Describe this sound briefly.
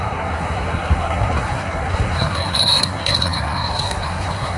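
Insects chirping in short, high trills that come and go several times.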